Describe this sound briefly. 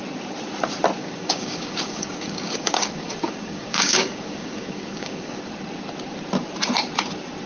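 Black masking tape and brown paper being handled and pressed onto a cardboard toilet roll: scattered crinkles, tape crackles and sharp clicks.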